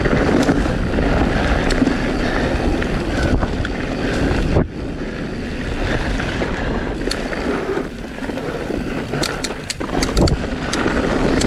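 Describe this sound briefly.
Electric mountain bike riding fast down a dirt forest trail: steady wind noise on the microphone and tyres rolling over dirt and fallen leaves, with frequent rattles and knocks from the bike over bumps.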